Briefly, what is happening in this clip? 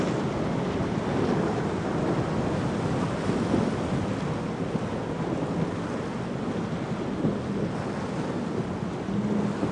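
Cigarette powerboat running at speed.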